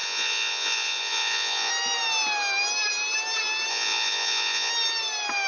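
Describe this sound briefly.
Handheld electric planer running with a steady high whine as its blades cut into a wooden block.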